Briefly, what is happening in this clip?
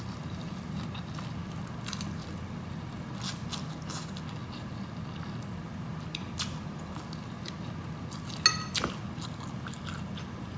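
Close-miked eating sounds: a person chewing and slurping vermicelli noodles, with scattered short wet mouth clicks, a few of them louder, over a steady low hum.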